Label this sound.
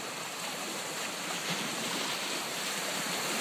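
waves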